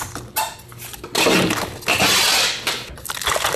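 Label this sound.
vacuum sealer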